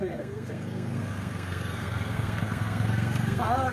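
A motorcycle engine running close by, a steady drone that grows a little louder towards the end, with men's voices over it at the start and near the end.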